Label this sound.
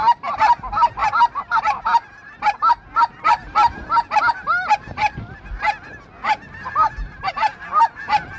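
goose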